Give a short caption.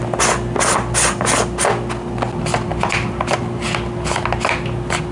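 Handling noise from a Sony FE 50mm F1.4 GM lens.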